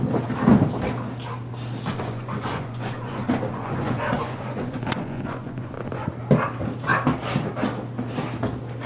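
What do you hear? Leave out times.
Dog whimpering and panting, with an occasional short yip, at irregular intervals over a steady low hum.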